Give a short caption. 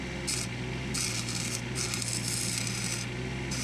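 Electric arc welding on an excavator's track sprocket.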